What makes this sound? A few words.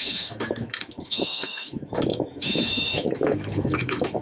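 electric screwdriver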